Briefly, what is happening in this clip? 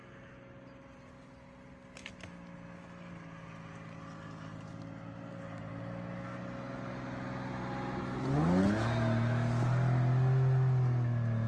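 Pickup truck's engine revving as it climbs a sandy off-road slope, the revs rising and falling in surges.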